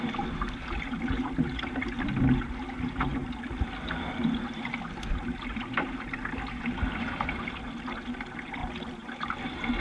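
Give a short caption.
Water lapping and splashing against the bow of a Rooster 8.1 sailing dinghy under way, in uneven surges.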